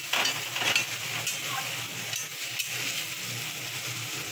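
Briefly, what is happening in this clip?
Ground onion and whole spices frying in oil in a metal kadhai, sizzling steadily while a metal spatula stirs and scrapes against the pan again and again.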